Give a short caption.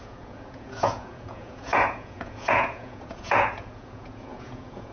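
Kitchen knife cutting fruit on a wooden cutting board.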